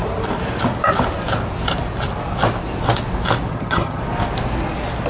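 Kitchen knives chopping fresh herbs and tomato on cutting boards: light, irregular taps of the blades on the boards, a few louder strikes among them.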